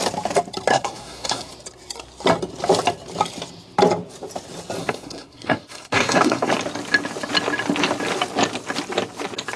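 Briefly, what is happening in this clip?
Blocks of split firewood clattering and knocking as they are tipped and stacked into a steel grill box.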